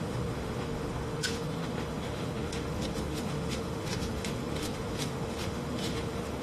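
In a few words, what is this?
eating corn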